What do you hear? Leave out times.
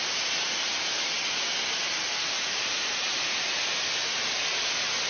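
A loud, steady hiss.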